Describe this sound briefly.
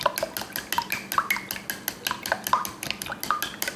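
Egg being beaten in a glass bowl with a thin wooden utensil.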